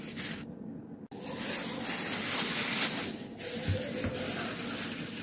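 Wet squishing and squelching of raw lamb pieces being rubbed with salt and turmeric by hands in plastic gloves in a stainless steel bowl. The sound cuts out briefly about half a second in.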